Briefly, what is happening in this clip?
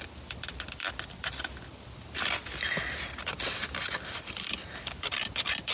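Scratch-off lottery ticket being scratched: a run of quick, faint scraping strokes.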